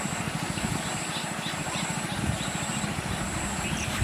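Steady low outdoor rumble with a faint, steady high-pitched whine above it, and a few short faint chirps about one and a half seconds in.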